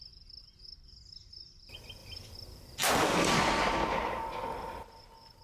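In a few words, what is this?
rifle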